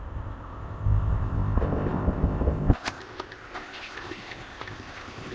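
Wind buffeting the camera microphone in a loud low rumble that stops abruptly at a cut about two and a half seconds in. A quieter outdoor hiss follows, with a sharp click just after the cut and a few fainter clicks.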